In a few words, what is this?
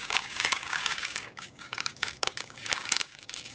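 plastic bag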